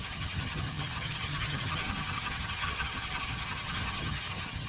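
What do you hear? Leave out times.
Felt-tip marker scratching back and forth on paper as an area is coloured in, a faint continuous rubbing with brief pauses.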